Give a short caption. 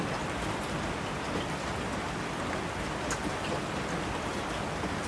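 Steady rain falling.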